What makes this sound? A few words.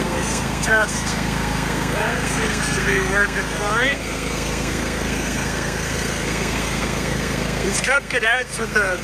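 lawn mower engine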